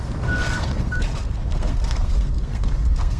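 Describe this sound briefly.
Steady wind buffeting the microphone, a dense low rumble.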